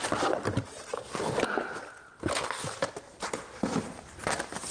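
Handling noises as a gift package is gone through and a note taken out: packaging and paper rustling with several knocks and taps.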